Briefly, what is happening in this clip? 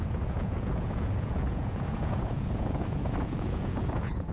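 Loud, steady wind rushing over a camera microphone on a bicycle descending a mountain highway at high speed.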